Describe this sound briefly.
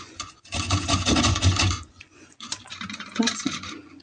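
Garlic cloves rubbed fast against a small metal hand grater: a rapid rasping scrape in three bursts, the last one fainter.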